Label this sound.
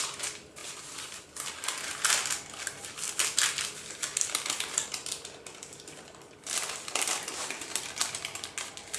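parchment paper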